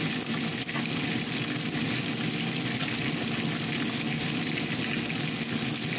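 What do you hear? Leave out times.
Whole galunggong (round scad) shallow-frying in hot oil in a nonstick pan: a steady, dense sizzle with fine crackling pops and no let-up, over a faint steady hum.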